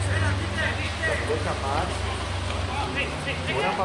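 Distant shouts of footballers and spectators on an open pitch over a steady low hum from an idling engine.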